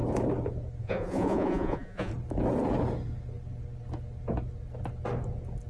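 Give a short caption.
A painting spinner turned by a gloved hand, giving several rubbing, scraping drags with a few light knocks. The spinner runs stiffly, which the artist puts down to the shower cap underneath restricting it.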